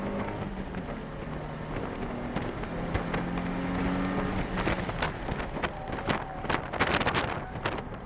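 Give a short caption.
Nissan 350Z's 3.5-litre V6 heard from inside the cabin under hard driving, its pitch climbing again and again and dropping back between pulls. Sharp thumps and rattles come throughout.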